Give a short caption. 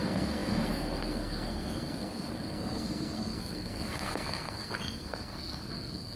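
Insects singing in one steady high-pitched drone.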